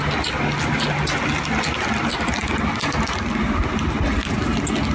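Light, scattered clicks and rustling of small plastic toy parts and plastic wrappers being handled and fitted together.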